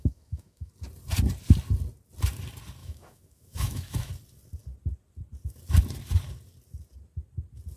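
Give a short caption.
Large grinding stone rocked and rolled over a stone slab, crushing dried pomegranate seeds.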